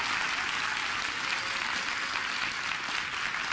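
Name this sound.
audience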